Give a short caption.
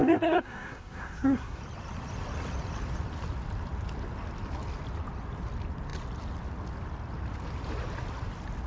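Steady wind and water noise on a rocky riverbank: a low rumble with an even hiss of water against the shore.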